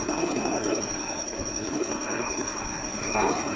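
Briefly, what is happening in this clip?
A steady high insect trill with a low, even rumble like distant traffic beneath it. A few faint clicks of small metal starter parts being handled.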